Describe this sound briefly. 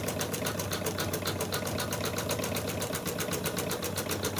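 Computerised embroidery machine stitching a zigzag satin-stitch border, its needle striking in a rapid, even rhythm.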